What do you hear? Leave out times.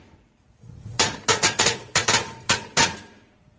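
A string of firecrackers exploding inside a closed microwave oven.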